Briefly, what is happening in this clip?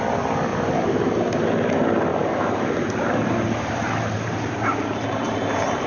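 Large firefighting helicopter flying overhead, a steady mix of rotor and engine noise.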